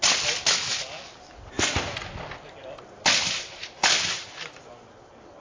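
Five shots from a handgun fitted with an AAC Cyclone silencer, each a sharp crack with a short ringing tail: a pair, a single, then another pair.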